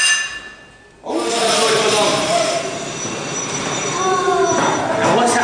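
Metal tube pressed against dry ice, squealing with a high ringing note rich in overtones that fades out within about a second: the metal vibrates as the subliming carbon dioxide gas pushes it off the ice. Children's chatter follows.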